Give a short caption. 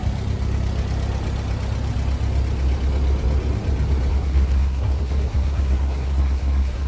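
1952 Fordson E83W's 1172 cc side-valve four-cylinder engine idling steadily, its tappets freshly adjusted and running through a new exhaust.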